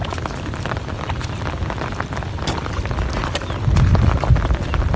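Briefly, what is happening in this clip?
Rain pattering on shallow muddy water, an even hiss scattered with many small drop ticks.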